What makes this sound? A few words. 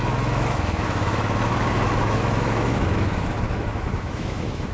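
motorcycle engine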